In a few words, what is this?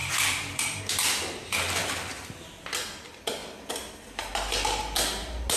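power socket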